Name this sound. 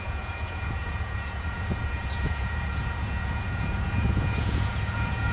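train horn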